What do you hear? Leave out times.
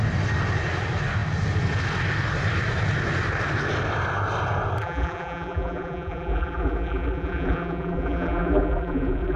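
Boeing 737-800's twin CFM56-7B turbofan engines spooling up to takeoff thrust.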